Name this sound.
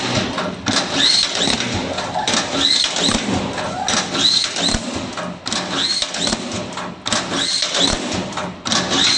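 strapping machine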